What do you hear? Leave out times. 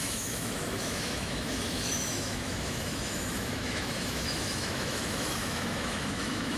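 Norfolk Southern double-stack intermodal freight train rolling past, a steady loud rumble of well-car wheels on the rail with scattered short, high-pitched wheel squeals.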